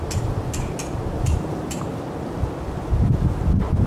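Wind blowing across the microphone, with a heavy low rumbling gust about three seconds in. Faint, short, high ticks repeat a couple of times a second over the first two seconds, then fade.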